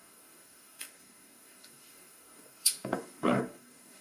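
A man drinking beer from a glass: quiet while he sips, then a sharp smack about three seconds in and two short, loud sounds as he finishes the sip.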